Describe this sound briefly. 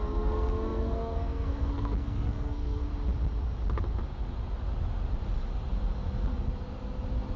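Ferrari 458 Spider's naturally aspirated V8 under way with the roof down: the engine note climbs and drops back several times as it shifts up, over a steady low rumble of road and wind noise.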